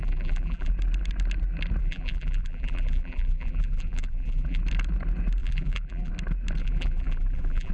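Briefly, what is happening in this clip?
Mountain bike riding over a rough dirt and stony trail, heard from the bike: a heavy continuous rumble with constant rattling and clicking from the bike and its tyres over stones.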